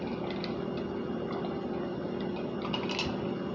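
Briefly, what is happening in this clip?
Steady low room hum with a few faint clicks.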